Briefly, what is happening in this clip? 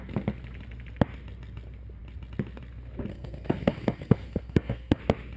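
Paintball markers firing.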